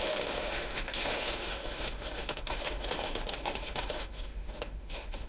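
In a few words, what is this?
cardboard box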